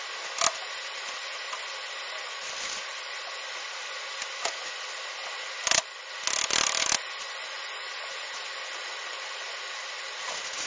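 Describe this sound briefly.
Plastic cube-cabinet panels and connectors knocking and clicking as they are pushed together, in scattered clusters of sharp knocks over a steady background hiss.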